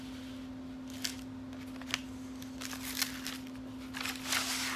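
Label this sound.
handling noise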